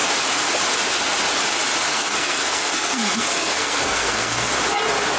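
Boondi, drops of gram-flour batter, frying in hot oil in a kadai: a steady hissing sizzle as fresh batter drips into the oil. A couple of sharp clicks near the end.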